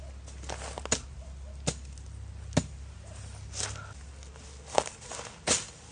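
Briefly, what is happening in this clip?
Tent stakes being hammered into the ground with a hand tool.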